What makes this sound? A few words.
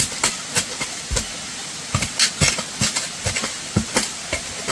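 knocking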